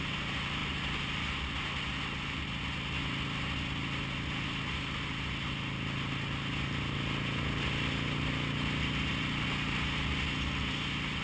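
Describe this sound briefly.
V-twin cruiser motorcycle engine running at a steady cruising speed, heard under heavy wind rush.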